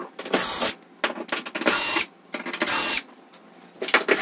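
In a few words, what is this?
cordless drill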